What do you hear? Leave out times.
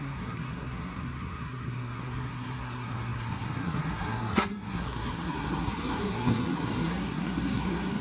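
Road traffic: cars and heavy trucks driving past close by, their engines running.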